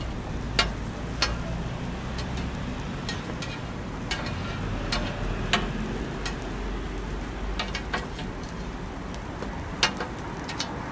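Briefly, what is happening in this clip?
Egg-and-vegetable patties and slices of bread sizzling steadily on a flat-top griddle, with a metal slotted spatula clicking and scraping sharply against the griddle plate many times as the food is turned and pressed.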